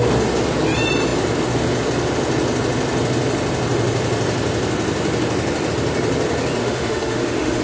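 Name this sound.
cat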